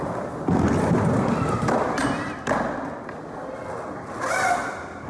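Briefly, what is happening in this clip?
Skateboards thudding on a court floor: several hard landings and board slaps.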